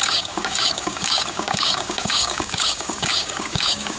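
Hand pump on a portable shower's water tank being worked up and down in a steady rhythm, each stroke a short hiss with clicks, building pressure in the tank to feed the shower head.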